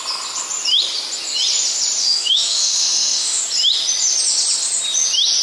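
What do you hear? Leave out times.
Forest birds calling.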